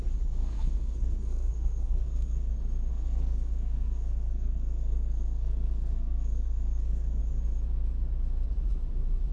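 Car driving slowly over a rough dirt forest track, heard from inside the cabin: a steady low rumble of engine and tyres.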